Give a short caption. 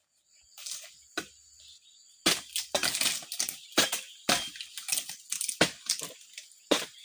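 Repeated strikes of a dodos, a chisel blade on a long pole, chopping into oil palm frond bases, with cracking and rustling as the fronds split and fall.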